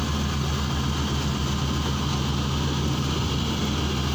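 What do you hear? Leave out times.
Tracked rice combine harvester running steadily while it cuts and threshes rice, its engine drone constant.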